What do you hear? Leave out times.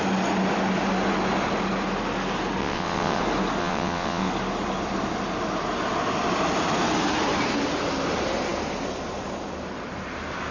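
Heavy diesel trucks hauling long multi-trailer loads passing on a highway, one after another.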